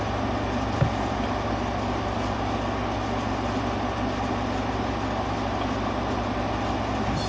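Steady low hum with even background noise, broken by a single sharp click about a second in.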